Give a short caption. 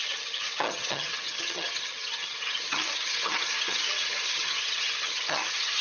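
Finely chopped onions sizzling loudly in hot oil in a pot on a high gas flame.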